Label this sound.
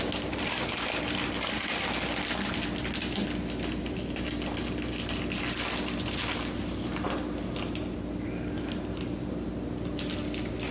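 packaging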